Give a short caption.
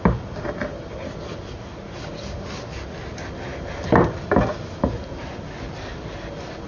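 Long kitchen knife working on a wooden cutting board while slicing cured salmon: scattered knocks and scrapes of the blade against the wood.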